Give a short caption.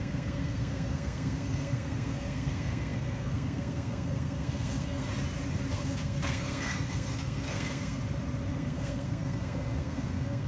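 CNC laser cutter running as it cuts knife blanks from sheet metal: a steady machine hum over a low rumble.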